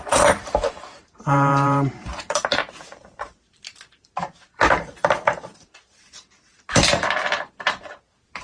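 Small metal parts and screws clinking and clattering as they are handled and dropped into a bin, with a sharp knock about four and a half seconds in. A short steady hum comes about one and a half seconds in.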